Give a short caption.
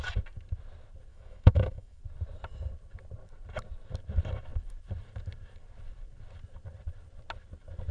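Rustling and scraping handling noise right at an action camera's microphone, gloves and clothing rubbing against it over an uneven low rumble, with scattered knocks.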